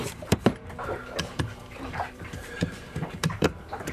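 Irregular small metal clicks and knocks, about ten of them, as a bolt, bushing and screwdriver are handled against the steel housing of a boat's anchor-windlass electric motor during reassembly.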